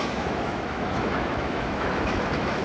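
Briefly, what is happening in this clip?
Old-type passenger coaches rolling slowly over the rails and points on arrival: a steady rumble of steel wheels with a few scattered clacks.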